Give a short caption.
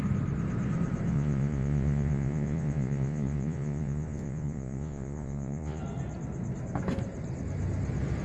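A cat eating dry kibble from a plastic tub, with a few short crunches, over a steady low rumble. A steady high-pitched trill runs behind it.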